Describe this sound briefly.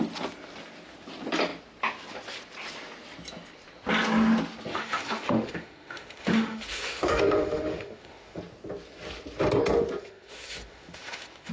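Irregular clatter and knocks of hard objects being moved about and set down, such as pots and a bucket.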